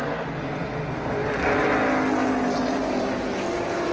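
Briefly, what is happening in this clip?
A pack of stock cars racing together on a paved short oval, several engines running at once. The engine note glides up and down as the cars accelerate and pass by.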